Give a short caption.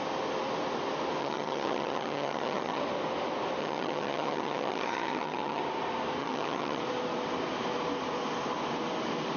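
Sakuradori Line 6000 series subway train moving through an underground station.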